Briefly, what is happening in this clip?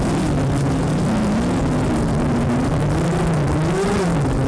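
ZMR250 racing quadcopter's brushless motors and propellers buzzing loudly as it flies, their pitch rising and falling constantly with the throttle, over a heavy rush of wind noise picked up by the onboard camera.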